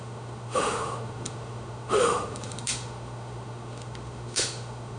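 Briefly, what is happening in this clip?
Sharp clicks from a long-neck utility lighter's trigger and igniter, several times, between four short breathy puffs close to the microphone, over a steady low hum.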